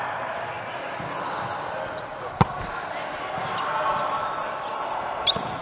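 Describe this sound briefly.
Volleyball rally in a large echoing gym.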